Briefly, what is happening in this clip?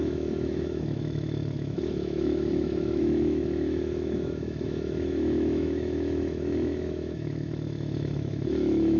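Viper 150cc dirt bike's single-cylinder engine running under throttle on the move, its pitch stepping up and down with gear and throttle changes.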